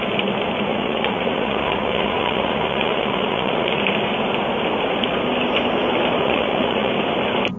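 Fire burning close to the porch, heard through a Ring doorbell camera's microphone: a steady rushing hiss of flames with scattered crackles and pops. It cuts off with a click near the end.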